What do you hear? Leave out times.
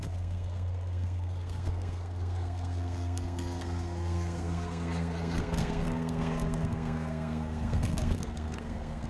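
An engine passing close by.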